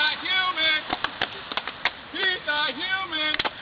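Men's voices in short stretches, with a few sharp clicks or knocks scattered through, one of them near the end.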